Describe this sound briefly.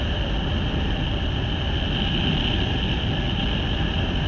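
Motorcycle riding at a steady cruise: the engine's even drone with steady pitch, under a heavy low rumble of wind and road noise.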